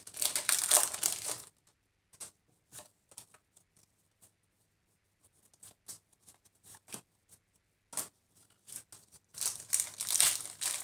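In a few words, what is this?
foil wrapper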